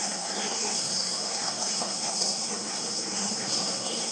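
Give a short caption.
Steady, high-pitched insect chorus.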